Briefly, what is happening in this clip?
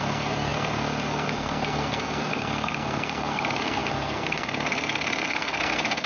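3D-printed Pelton turbine spinning under a water jet: a steady spray hiss with a low hum.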